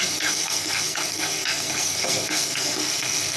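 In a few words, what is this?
frying garlic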